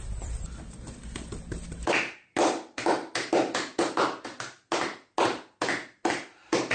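A string of sharp clicks or taps, about three a second and slightly uneven, starting about one and a half seconds in after a low outdoor hum cuts off.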